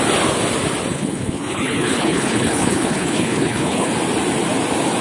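Ocean surf breaking and washing up on a sandy beach: a steady rush of water that swells a little louder about two seconds in.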